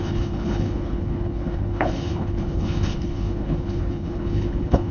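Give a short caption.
Paper rustling and sliding as sheets and photo cards are handled, with a few sharp taps of paper or card. A steady hum runs underneath.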